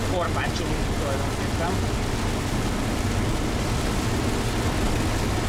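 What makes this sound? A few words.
car interior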